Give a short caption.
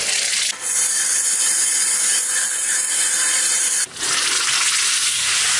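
Sandpaper pressed against a cast aluminium ball spinning in a chuck, a steady hissing rasp as the metal is sanded and polished.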